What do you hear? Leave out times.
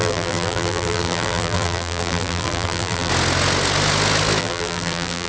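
Aircraft engines running steadily while the plane taxis, a low, even engine drone.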